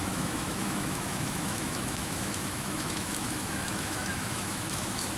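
Mung dal cutlets sizzling as they shallow-fry in oil on a flat pan: a steady frying hiss with scattered small crackles.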